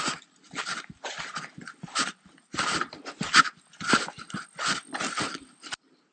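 Daiwa Sweepfire 2500 spinning reel being cranked, giving scratchy, crunching bursts about twice a second as the line is wound in, with a gap about five and a half seconds in.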